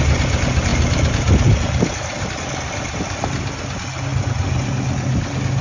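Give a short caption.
Toyota AE86's engine idling steadily, its engine, transmission and differential oils freshly changed.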